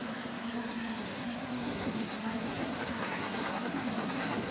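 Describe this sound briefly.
Double-stack container well cars of a BNSF intermodal freight train rolling past, their steel wheels giving a loud, steady rumble on the rails with a constant low hum. Faint high-pitched wheel squeals come and go.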